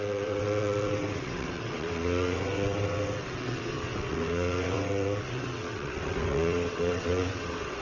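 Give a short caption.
Polaris Colt's 250cc single-cylinder two-stroke engine running hard, its pitch rising and falling again and again as the throttle is worked.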